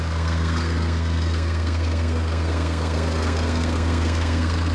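Engine-driven vibratory plate compactor running steadily as its plate vibrates over and compacts a sand base, with a strong, even low hum.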